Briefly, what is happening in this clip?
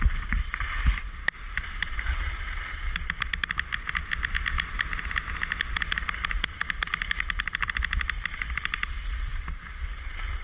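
Alpine skis running down a groomed slope, heard from a camera on the skier: a steady scraping hiss of the skis on hard-packed snow with rapid crackling chatter, over a low wind rumble.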